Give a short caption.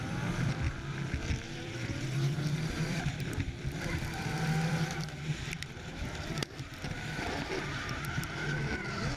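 Drift cars' engines revving hard, pitch rising and falling again and again, with tyres squealing and skidding as the cars slide sideways.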